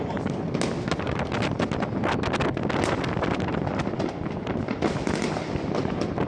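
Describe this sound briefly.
Many fireworks and firecrackers going off across a town at once: a continuous din of distant bangs with frequent sharper cracks on top.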